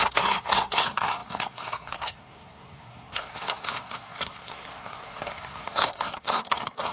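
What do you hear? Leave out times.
Traditional hand-powered bow drill, a wooden spindle spun back and forth by a strap and cross-bar, boring into wood held in a vise.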